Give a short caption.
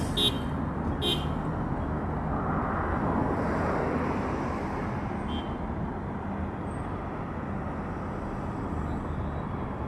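Road traffic passing close by.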